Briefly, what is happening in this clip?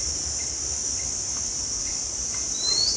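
Steady high-pitched insect chorus.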